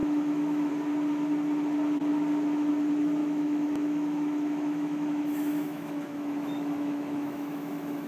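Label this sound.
fiber opening machine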